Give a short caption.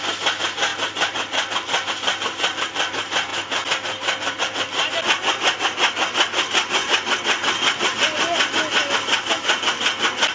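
Electric-motor-driven flywheel chaff cutter chopping green fodder stalks, its blades striking in a fast, even rhythm over the running motor.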